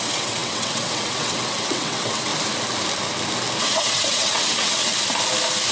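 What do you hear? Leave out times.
Chopped onion, carrot and capsicum sizzling in oil in a non-stick frying pan, with a wooden spatula stirring through them.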